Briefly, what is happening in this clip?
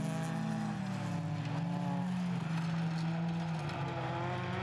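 Folkrace cars' engines revving hard and shifting gears as they race round a gravel track, with several engine notes overlapping and rising and falling in pitch.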